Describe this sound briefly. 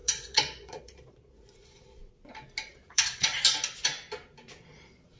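Steel tools clinking and clicking on a screw-type bushing extractor as a wrench turns its nut, with locking pliers holding the extractor body, drawing a worn swingarm bushing out. Scattered sharp metal clicks.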